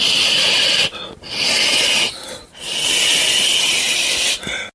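Three hisses, the first two about a second each and the last nearly two seconds long, with short gaps between them.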